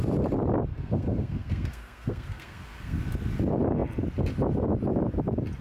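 Wind buffeting the microphone in loud, uneven gusts, easing off about one and a half seconds in and picking up again about a second and a half later.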